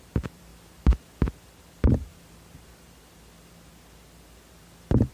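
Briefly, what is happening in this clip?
Typing on a smartphone's on-screen keyboard: a quick run of short, sharp taps.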